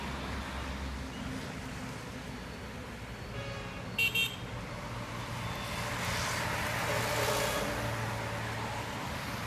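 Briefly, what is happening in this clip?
Highway traffic from the roadside: trucks and motorbikes passing in a steady rush of engine and tyre noise.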